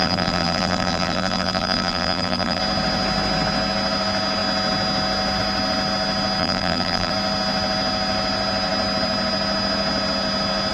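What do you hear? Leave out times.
Steady drone of a news helicopter's engine heard from on board, an unchanging hum with several steady whining tones over it.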